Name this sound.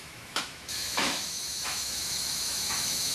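truck hood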